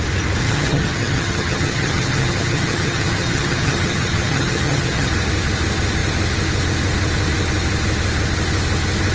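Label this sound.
diesel locomotive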